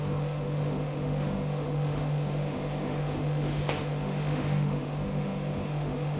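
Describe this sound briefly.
Steady low electrical hum of room tone.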